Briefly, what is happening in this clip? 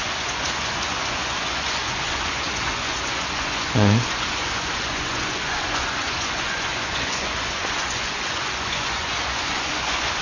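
Steady rain falling.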